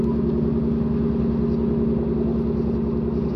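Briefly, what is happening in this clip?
A cargo ship's four-stroke diesel engine running steadily as she passes close by: a steady hum over a fast, even low throb.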